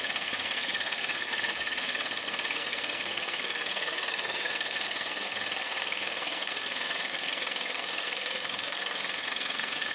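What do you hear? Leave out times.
Acrylic single-cylinder compressed-air engine running steadily at high speed: a fast, even chatter of escaping air with a steady high whine.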